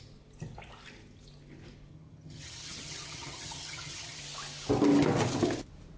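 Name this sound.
water tap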